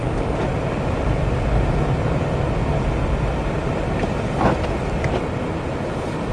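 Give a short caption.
Car cabin noise while driving on snow-covered roads: the engine and tyres make a steady low rumble.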